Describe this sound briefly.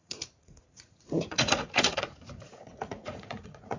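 Plastic Lego bricks being handled and pressed together: irregular sharp clicks and short rustling stretches.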